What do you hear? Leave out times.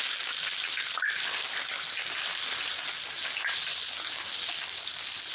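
Diced onion and red pepper sizzling in hot oil in a large steel wok-style pan over a charcoal grill, stirred with a wooden spatula.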